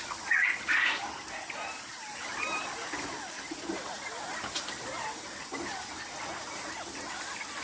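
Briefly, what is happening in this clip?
Scattered short calls from caged quail and other poultry, over a steady low background hum, with a few louder knocks and clatter from handling the cages.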